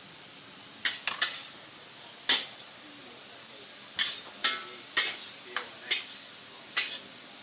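Mee kantaing (flat rice noodles) stir-frying in a wok with a steady sizzle. A metal spatula clanks and scrapes against the pan about ten times at irregular intervals, a few strikes ringing briefly.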